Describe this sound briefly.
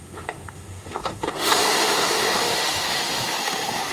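Plastic toy car handled over a cardboard box: scattered light clicks and knocks of plastic.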